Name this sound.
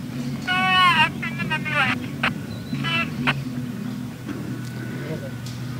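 voice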